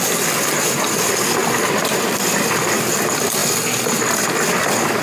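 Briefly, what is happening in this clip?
DIY robot lawn mower driving over grass: a faint, even rustling noise dotted with small ticks and crackles.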